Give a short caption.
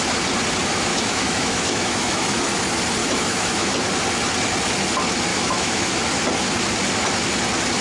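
Band sawmill machinery running steadily: an even, dense drone with several steady tones.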